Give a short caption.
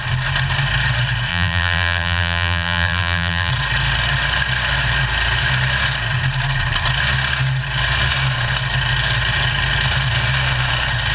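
Small single-cylinder racing engine of a caged race car, heard from on board, running hard and steady under racing load.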